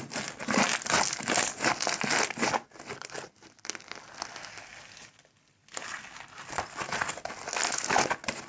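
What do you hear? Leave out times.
Fluffy dish-soap slime squeezed, kneaded and stretched by hand, giving dense crackling clicks.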